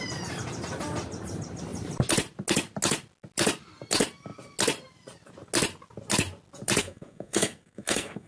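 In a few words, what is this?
nail gun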